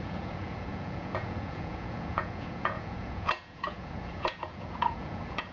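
Light clicks and taps of an airspeed indicator's dial and mechanism being handled and pushed back into its case. About a dozen separate clicks come irregularly from about one and a half seconds in, over a steady low background hum.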